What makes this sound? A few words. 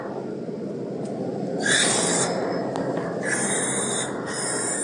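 door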